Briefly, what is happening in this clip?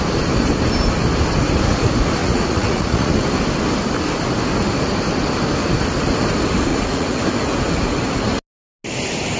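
Canal water rushing out of a headworks outlet in a white, churning torrent, a steady full rush.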